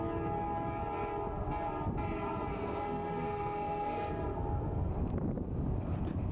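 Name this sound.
train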